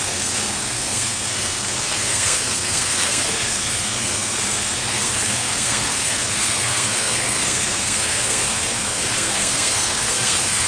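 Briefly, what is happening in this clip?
Steady loud industrial noise of a steel fabrication shop.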